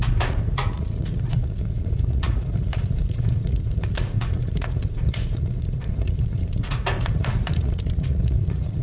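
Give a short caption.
Wood fire crackling, with irregular sharp pops, a few of them louder, over a steady low rumble.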